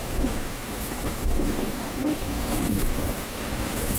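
Handling noise as the Aoyue 474A++ desoldering station's case is turned over in the hands: scattered soft knocks, scuffs and rubbing against skin and the bench.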